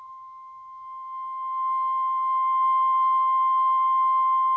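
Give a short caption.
Steady 1 kHz line-up test tone that goes with broadcast colour bars, a single unchanging beep-like pitch.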